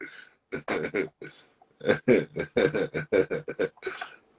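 A man laughing hard, in a run of short breathy bursts of laughter.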